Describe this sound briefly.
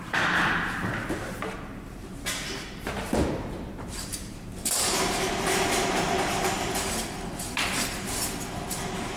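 Wooden furniture parts and cardboard being handled and stacked on a packing table: a string of separate knocks and thuds, about eight in all.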